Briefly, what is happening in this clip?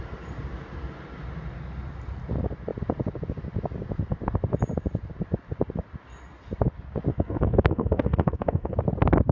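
Class 180 diesel multiple unit pulling out and running close past, its underfloor Cummins diesel engines giving a loud, steady rumble that swells with bursts of hiss as the cars go by. The sound falls away as the train draws off.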